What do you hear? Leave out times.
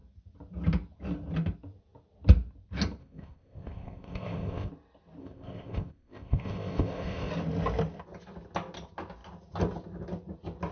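Metal-on-metal handling of a mixer tap and its braided steel supply hoses being pulled up through a stainless steel sink deck: irregular clicks, knocks and scraping rubs.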